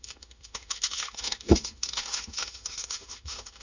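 Foil Pokémon booster pack wrapper crinkling and tearing as it is pulled open by hand, with one thump about one and a half seconds in.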